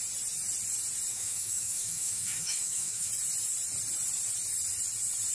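Stovetop pressure cooker on a gas burner letting off steam in a steady, high hiss.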